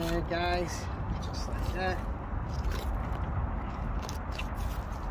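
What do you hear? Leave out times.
Fillet knife working through a striped bass on a plastic cutting board: scattered small clicks and scrapes over a steady low background rumble.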